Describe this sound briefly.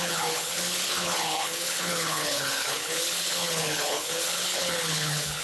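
Handheld electric power tool spinning a sanding disc against wooden wall planks.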